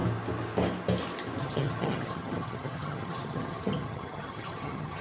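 Close-miked wet chewing and lip smacks of someone eating rice by hand, with soft squishing of fingers mixing rice in a metal plate. There are irregular short clicks, the sharpest about a second in, and a low hum comes and goes underneath.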